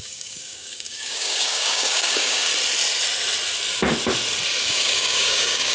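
Blended tomato salsa sizzling as it is strained into a hot pan of sautéed onion and poblano strips. The steady sizzle starts about a second in, with two quick taps about halfway through.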